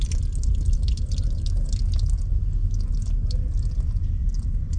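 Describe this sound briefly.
Water dripping from holes drilled in a fiberglass sailboat keel, over a low rumble; the dripping is water trapped inside the keel draining out.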